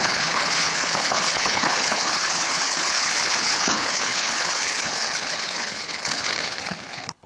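Fireworks crackling: a dense, steady crackle of many small pops from bursting aerial shells, cutting off abruptly near the end.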